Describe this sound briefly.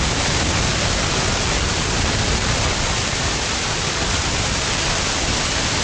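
Steady rushing noise with a heavy, unsteady low rumble and no distinct events.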